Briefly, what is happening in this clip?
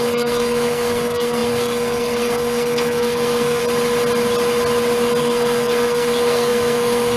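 Desktop computer running.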